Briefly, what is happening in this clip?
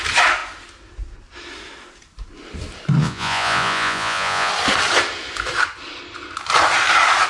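Notched steel trowel scraping and combing epoxy tile adhesive across a shower pan in several strokes, with short pauses between.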